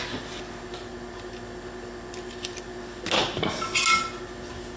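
Small metal tools clicking and clinking on a workbench as they are picked up and set down, a few sharp knocks about three seconds in, one of them briefly ringing. A steady electrical hum underneath.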